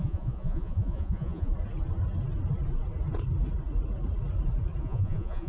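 Truck driving along a road: steady low rumble of engine and tyre noise, with a faint click a little before three and a half seconds in.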